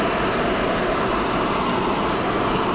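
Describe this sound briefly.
Steady jet aircraft noise on an airport apron: an even roar that holds the same level throughout.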